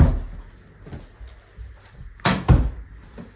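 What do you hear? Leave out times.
Blue sofa cushions swung and striking, a few heavy thumps.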